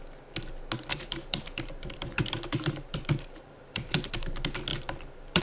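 Typing on a computer keyboard: irregular key clicks as a web address is typed, with a louder keystroke near the end.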